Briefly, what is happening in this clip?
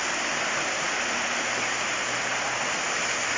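Small cascade of water spilling over a rock ledge into a pond: a steady rush of falling, splashing water.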